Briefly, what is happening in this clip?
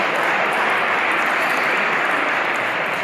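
A steady rushing noise that slowly fades, with faint, scattered clicks of table tennis balls being hit on nearby tables.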